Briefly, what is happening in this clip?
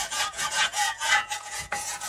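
Scrubbing a wet metal tin by hand to lift paint loosened by electrolysis: fast scrubbing strokes in two long spells, with a few short scrapes before them.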